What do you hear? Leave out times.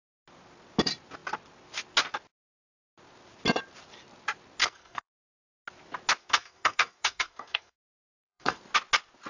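Steel leaves of a Model T rear leaf spring and hand tools clinking, knocking and scraping against each other and the concrete floor as the spring is taken apart.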